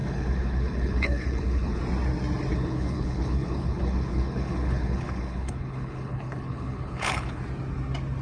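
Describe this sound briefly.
Milwaukee M18 Fuel 1-inch SDS Plus cordless rotary hammer running steadily with a chisel bit, chipping concrete.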